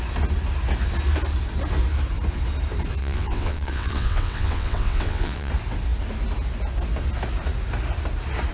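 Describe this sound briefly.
CSX freight train rolling by with a continuous high-pitched wheel squeal over a heavy low rumble.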